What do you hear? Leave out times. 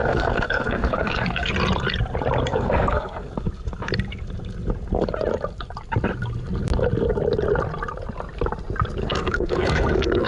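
Water gurgling and sloshing around a spearfisher's camera in the sea, in irregular surges with scattered small clicks.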